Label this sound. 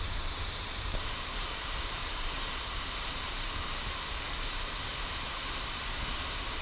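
waterfall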